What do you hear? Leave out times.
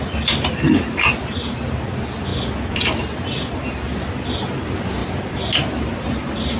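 A cricket chirping in a steady, regular pulse, faint against quiet room tone. Scattered small clicks and taps break in now and then, the sounds of eating by hand from a plate.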